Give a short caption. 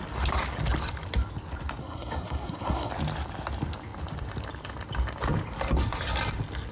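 A spatula stirring chunks of vegetable stew in a pot with a little hot water, bubbling softly, with scattered knocks and scrapes of the spatula against the pot.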